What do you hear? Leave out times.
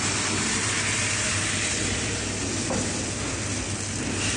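Thin crêpe batter sizzling in hot butter in a frying pan.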